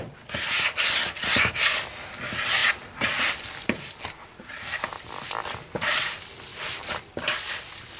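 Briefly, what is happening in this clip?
Hands kneading soft, oily yogurt dough in a large bowl: repeated squishing and rubbing strokes, one after another.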